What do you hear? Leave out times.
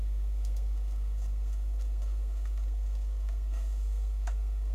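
Scattered computer keyboard taps and mouse clicks, faint and irregular, over a steady low hum.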